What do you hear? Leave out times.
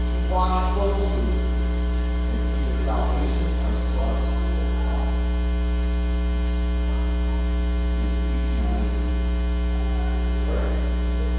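Steady electrical mains hum, with faint snatches of a voice here and there.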